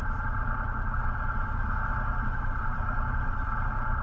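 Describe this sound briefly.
Cessna 172's piston engine and propeller at low taxi power, heard from inside the cockpit. The engine note is steady and shifts slightly a few times as the throttle is adjusted.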